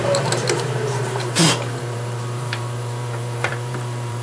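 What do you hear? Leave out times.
Milling machine spindle running with an end mill cutting the head of a clamp bolt square, a steady whine under the cutting noise.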